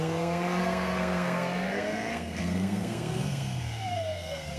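Off-road Suzuki Jimny 4x4's engine revving hard as it tries to drive out of a mud hole: the revs climb, hold high for about two seconds, waver, then drop off near the end.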